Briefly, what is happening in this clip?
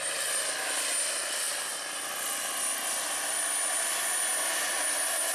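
Turbine-powered RC scale Bell 206B JetRanger III model helicopter in flight: a steady high turbine whine over the rotor noise.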